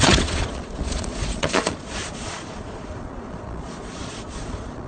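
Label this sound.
wooden poles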